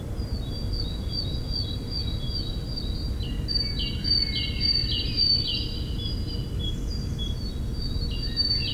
Fisksätra Allé, Sikg - 4h11 le réveil des oiseaux